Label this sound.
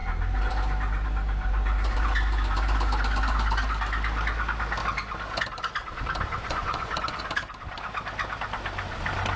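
car engine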